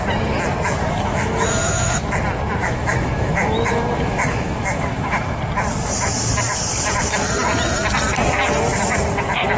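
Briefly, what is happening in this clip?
Waterbirds calling on and off, many short calls that rise and fall in pitch, over a steady low rumble with light clicks.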